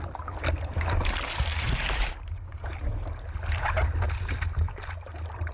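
Sea water splashing and sloshing around a surfboard right at the camera, with a heavy wind rumble on the microphone throughout. A louder rush of spray or whitewater comes about a second in and lasts about a second.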